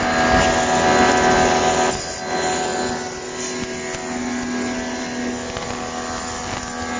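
Kinshin electric pressure washer running. Its motor gives a steady whine of several tones over the hiss of the water jet spraying onto wet tiles. The sound dips briefly about two seconds in.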